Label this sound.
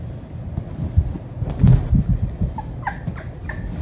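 cat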